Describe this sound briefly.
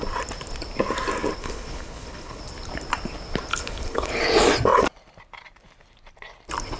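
Close-miked chewing and biting of boiled papaya stems in spicy pecel sauce: irregular crunching and wet mouth sounds.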